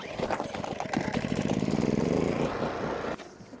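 Small Champion portable generator being pull-started: the engine catches and runs with a rapid, even beat that swells and then fades, cutting off abruptly about three and a half seconds in.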